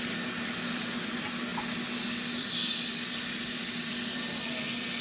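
Flour-dredged corvina fillets shallow-frying in hot oil in a nonstick pan, a steady sizzle.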